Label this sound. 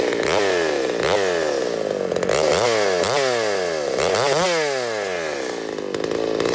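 chainsaw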